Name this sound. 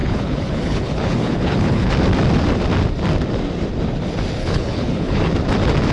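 wind noise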